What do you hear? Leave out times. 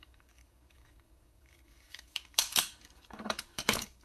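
Charger cable being cut and handled on a rubber bench mat: a few faint clicks.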